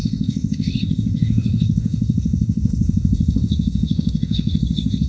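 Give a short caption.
A steady, low engine drone with a fast even pulse, with faint high chirps over it.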